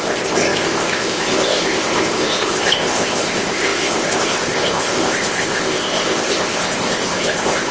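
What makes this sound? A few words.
rushing noise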